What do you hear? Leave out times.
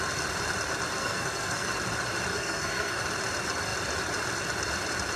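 Warehouse conveyor system running: a steady mechanical drone from powered roller and belt conveyors, with several constant high tones and no distinct knocks.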